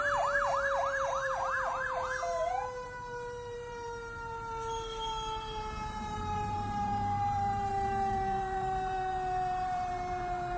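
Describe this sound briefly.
Fire engine siren.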